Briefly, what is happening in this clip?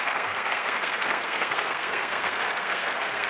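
A large audience applauding steadily and at length.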